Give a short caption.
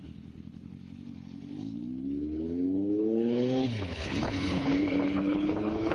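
Kawasaki Z1000's inline-four with a loud exhaust revving up as the bike accelerates.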